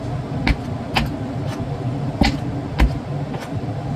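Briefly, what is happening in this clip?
Kitchen knife cutting cherry tomatoes in half on a bamboo cutting board.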